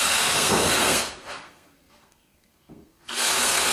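Cordless drill boring pilot holes through a wooden 2x2 into a plywood tabletop: one run stops about a second in, and the next starts a little after three seconds in.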